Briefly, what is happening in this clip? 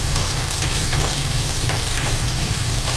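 Small onions, curry leaves and fenugreek seeds sizzling in sesame oil in a pan, stirred with a metal spatula: a steady sizzle with light clicks and scrapes of the spatula now and then.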